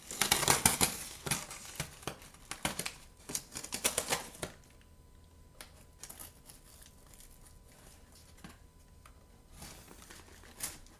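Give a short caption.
Plastic packing tape being peeled off a cardboard shipping box.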